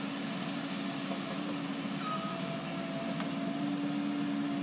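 Bobcat mini excavator's diesel engine running steadily at work. A faint steady whine joins in about one and a half seconds in.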